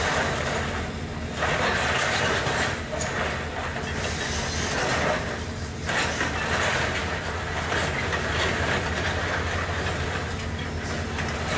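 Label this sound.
excavator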